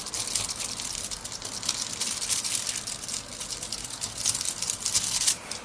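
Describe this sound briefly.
Small tool scratching and stirring on aluminium foil with light, irregular crinkling, as gold pigment is mixed into a puddle of UV resin.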